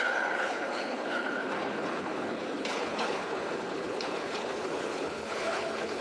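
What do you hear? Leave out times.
SEPTA Kawasaki light-rail trolley coming through the subway tunnel and into the station.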